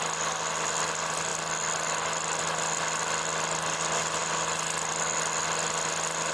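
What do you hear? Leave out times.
Diesel tractor engines of a Swaraj 855 and an Arjun 605, running loud and steady at full throttle under heavy load as the two tractors pull against each other in a tug-of-war. The pitch holds level throughout with no revving up or down.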